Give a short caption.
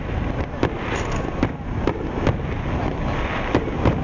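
Aerial firework shells bursting during a fireworks finale barrage.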